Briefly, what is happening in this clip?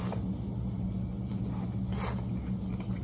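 A steady low hum, with a few short, wet mouth clicks from eating: finger-licking and biting into barbecue-sauced chicken.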